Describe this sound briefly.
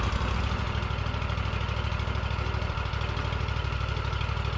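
Wood-Mizer LT40 sawmill's engine running steadily.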